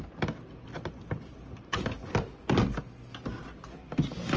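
Irregular sharp knocks and clicks as metal BNC connectors and coax camera cables are handled and plugged into the back of a CCTV DVR, and the recorder's metal case is shifted on a wooden desk.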